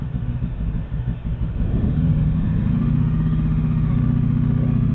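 Motorcycle engine idling while the bike stands still, with a brief rise in revs about two seconds in before it settles back to a steady idle.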